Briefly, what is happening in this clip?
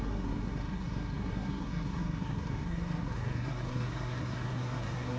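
Genmax GM10500iETC inverter generator's 458 cc four-stroke OHV engine running steadily on natural gas.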